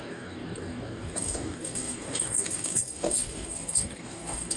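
Two small dogs play-wrestling, their collar tags and leash clips jingling in irregular bursts over scuffling. The jingling is loudest about three seconds in.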